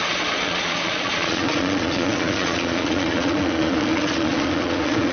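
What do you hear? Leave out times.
Railway track maintenance machine (ballast regulator) working along the track on its cleaning pass, with loud, steady machine noise.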